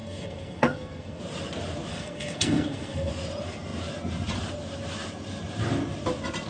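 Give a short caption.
Mason's hand trowel rubbing and scraping across wet cement plaster on a ceiling, with scattered sharp clicks and knocks from the tool.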